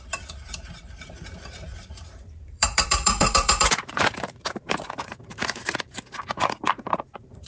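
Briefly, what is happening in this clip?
Kitchen cooking sounds: irregular clicks and clatter of utensils and cookware.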